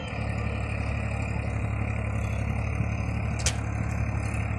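Farm tractor's diesel engine idling with a steady low hum. A single short sharp click sounds about three and a half seconds in.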